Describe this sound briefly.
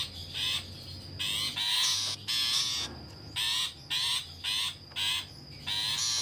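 Long-tailed shrike (pentet) calling in rapid, closely repeated notes, one call after another without a break, a bird-trapping lure recording meant to draw in wild shrikes.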